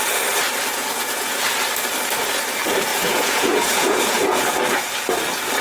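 Masala paste sizzling in hot oil and ghee in an aluminium pot, with water just added to it. From about two and a half seconds in, a wooden spatula stirs and scrapes it, about three strokes a second.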